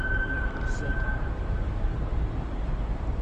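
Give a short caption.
Emergency vehicle siren giving short whoops, each sweeping up and holding a steady high note, repeated in groups through the first two-thirds.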